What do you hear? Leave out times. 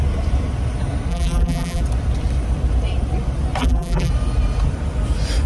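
Car engine idling, heard as a steady low rumble inside the cabin.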